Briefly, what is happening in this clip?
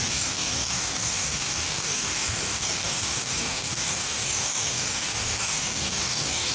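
Chicken pieces frying in an open pan on a portable butane gas stove, a steady sizzle.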